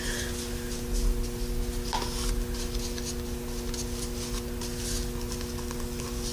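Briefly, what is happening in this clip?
A few faint clicks and taps as a wax brush and a plastic cup of wax are handled, over a steady low hum.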